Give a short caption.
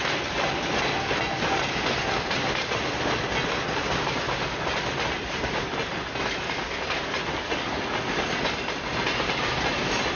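Freight train wagons rolling past, their wheels clattering steadily over the rail joints.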